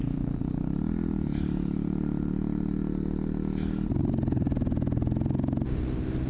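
KTM Duke 125's single-cylinder four-stroke engine running on the move, with wind rush on the bike-mounted camera. The engine note dips and climbs again about a second in, and the sound changes abruptly twice in the second half.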